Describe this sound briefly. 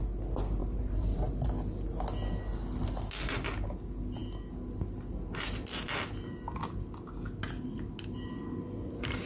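Foil lid of a plastic yogurt pot being handled and peeled back: a series of short crinkles and scrapes with quiet gaps between them.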